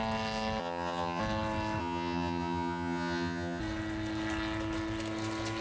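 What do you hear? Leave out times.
Radio-controlled model warbird's propeller engine running in flight, growing louder and creeping up in pitch as it approaches.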